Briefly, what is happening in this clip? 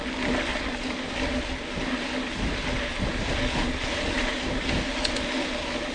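Mountain bike riding along a dirt trail: tyre and drivetrain rolling noise with wind on the microphone and a steady low hum.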